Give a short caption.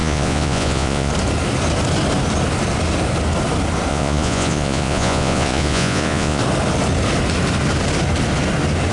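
Steady low drone of a moving road vehicle, heard from inside: engine and road noise running without change.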